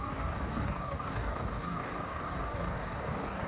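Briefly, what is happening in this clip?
Scania 460R tractor unit's 13-litre inline-six diesel engine idling steadily.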